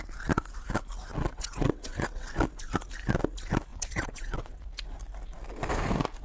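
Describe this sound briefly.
Reshaped ice dusted with buckwheat powder being bitten and chewed close to the microphone.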